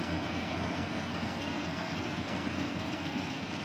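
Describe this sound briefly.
Yanmar YH850 rice combine harvester working under load as it cuts standing rice.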